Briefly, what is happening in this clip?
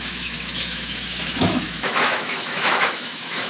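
Kitchen knives crunching through napa cabbage bases and leaves being snapped and pulled off, a series of sharp irregular crunches.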